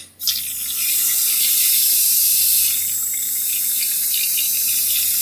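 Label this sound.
airbrush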